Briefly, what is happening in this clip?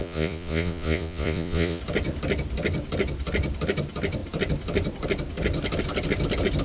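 Small flame-heated Stirling hot-air engine running, its mechanism clicking in a fast, even rhythm.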